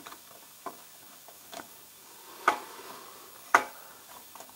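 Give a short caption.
A few sharp metallic clicks at irregular spacing as a hand screwdriver works the ignition coil's mounting screws on a 50cc two-stroke pocket bike engine.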